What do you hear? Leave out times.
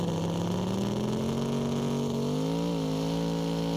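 Turbocharged drag car engine heard close up. It idles.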